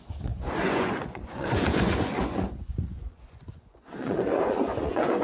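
Tool bag being pulled out and handled: two stretches of scraping and rustling, each about two seconds long, with a short pause between.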